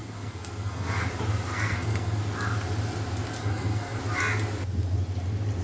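Crows cawing several times, short separate calls over a steady low hum.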